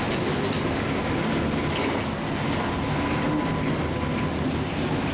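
Tram running along its rails, heard from inside the passenger car: a steady low rumble of wheels and running gear, with a faint steady whine and a few scattered clicks and rattles.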